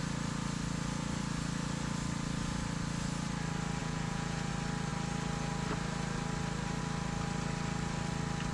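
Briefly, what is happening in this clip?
Pressure-washer engine running steadily, with the hiss of the high-pressure spray on the truck cab.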